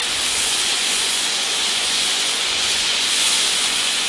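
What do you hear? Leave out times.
BR Standard tank steam locomotive standing with its safety valves blowing off: a steady, unbroken hiss of steam.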